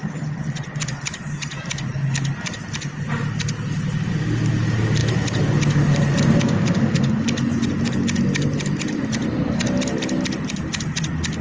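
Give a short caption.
Scissors cutting carabao grass close to the ground: a steady run of small, crisp snips.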